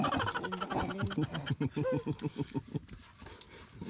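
A person laughing loudly: a quick run of ha-ha pulses, about six a second, that tails off after about three seconds.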